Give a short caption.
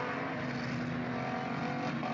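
A pack of old trucks, vans and SUVs racing in reverse, many engines running hard at once with revs rising and falling.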